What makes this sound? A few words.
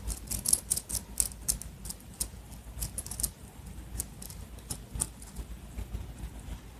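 metal hinge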